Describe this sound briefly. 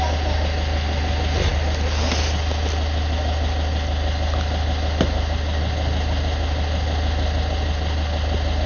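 Car subwoofer playing a steady low bass test tone, the amplifier driven hard while its gain is set by AC voltage.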